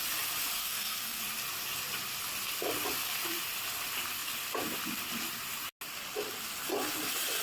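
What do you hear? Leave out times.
Cut potato pieces sizzling as they fry in hot oil in a black iron kadai, with a few light utensil knocks from the spatula and steel bowl.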